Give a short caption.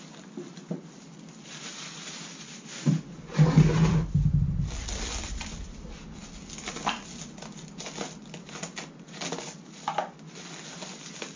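Plastic shrink wrap and paper packing being torn and crumpled by hand, an irregular crinkling and crackling.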